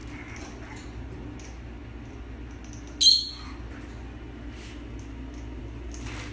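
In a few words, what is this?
parrot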